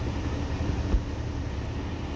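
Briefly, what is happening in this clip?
Steady low rumble of idling vehicle engines and road traffic, with a few sharp clicks scattered through it.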